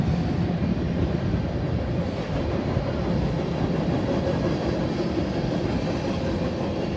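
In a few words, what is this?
freight train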